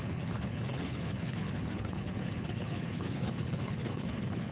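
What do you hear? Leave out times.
Motorcycle engines on a slow group ride.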